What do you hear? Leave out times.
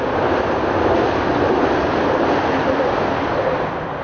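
A steam-hauled special train, led by the DR class 35.10 steam locomotive 35 1097, approaching and crossing a steel truss railway bridge.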